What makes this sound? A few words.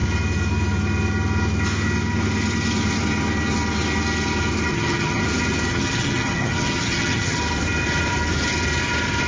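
freight train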